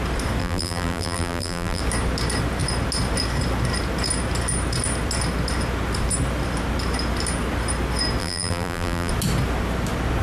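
Light metallic clicks and clinks, each with a short high ring, as hand-held steel valve parts touch, with a sharper click near the end over a steady low hum.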